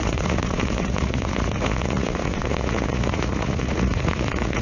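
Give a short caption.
Crackling single-ply wooden candle wick burning: a dense, irregular run of tiny pops and snaps over a steady background hiss.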